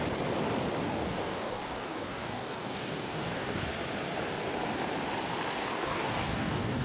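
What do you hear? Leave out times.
Sea waves breaking and washing up a pebble beach, with wind rumbling on the microphone. The surf swells and eases slowly.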